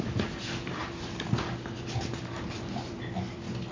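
Paper pages being turned and handled close to a desk microphone: scattered soft clicks and rustles over quiet room tone with a faint steady hum.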